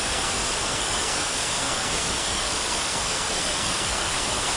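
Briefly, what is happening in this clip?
FM radio receiver hiss: steady static with no station audible through it.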